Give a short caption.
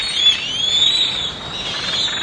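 A breeding colony of lesser noddies calling: a dense chorus of many short, arched calls overlapping without a break.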